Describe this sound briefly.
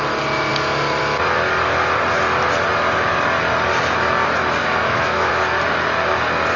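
A small engine running steadily at high speed, the portable pump that feeds the fire hoses.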